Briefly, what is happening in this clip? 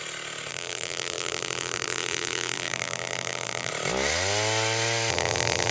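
Chainsaw cutting a fallen oak log. The engine speed swings down and back up several times.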